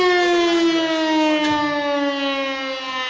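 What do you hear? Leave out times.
Rooftop E57 electromechanical siren sounding a real alarm, not a test.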